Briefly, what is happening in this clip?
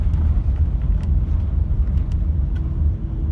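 Cabin noise of a moving car: a steady, heavy low road rumble, with a faint hum that fades in and out several times.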